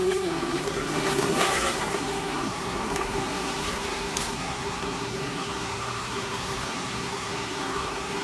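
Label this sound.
air blower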